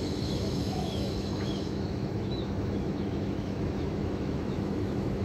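Steady low rumble of city traffic heard from a rooftop, with a few short bird chirps scattered through it. A faint high hiss fades out a little under halfway through.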